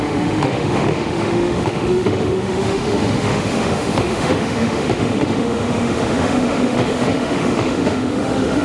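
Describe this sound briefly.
Izukyu 8000 series electric train pulling away from the platform. Its motor whine rises slowly in pitch as it gathers speed, over the clatter of wheels on rail joints.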